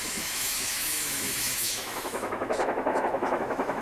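Steam hissing steadily from QJ (Qianjin) steam locomotives standing in steam. About two seconds in it gives way to the fast, even exhaust beats of a steam locomotive working a train, about ten beats a second.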